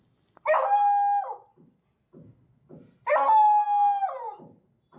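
Beagle howling twice, each howl about a second long, held on one pitch and then falling away at the end. It is an attention-seeking howl.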